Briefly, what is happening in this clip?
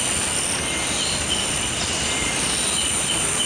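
Single-engine propeller plane flying low past, its engine drone swelling and fading.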